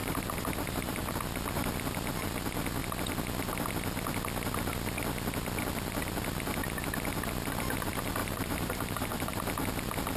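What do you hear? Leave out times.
Muffled underwater ambience picked up through a GoPro's waterproof housing: a steady low rumble with a dense crackle of faint clicks.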